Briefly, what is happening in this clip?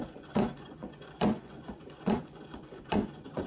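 Brother PE800 embroidery machine starting to stitch.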